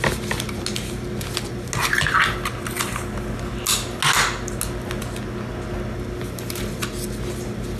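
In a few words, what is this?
tape dispenser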